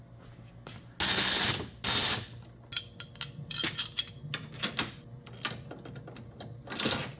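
Cordless electric ratchet spinning in two short bursts, about a second and two seconds in, driving the bolt of a side-mirror mount. Between and after the bursts come small clicks and knocks of the metal bolt, nut and mirror bracket being handled and fitted.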